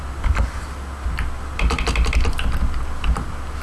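Computer keyboard being typed on: scattered keystrokes, a quick run of key presses about two seconds in and a louder click just before the end, over a low steady hum.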